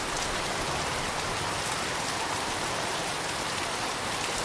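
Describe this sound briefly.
Steady hiss of shallow water trickling over grass and mud, with a few small splashes from a hand working in the water.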